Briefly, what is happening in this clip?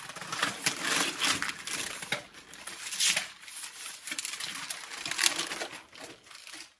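Slats of a rolled-up roller shutter rattling and scraping as it is handled and lowered to the ground.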